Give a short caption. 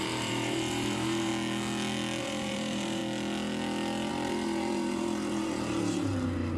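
A 1970s Ford pickup's modified gas engine running hard at high, steady revs under full load as it pulls a weight-transfer sled.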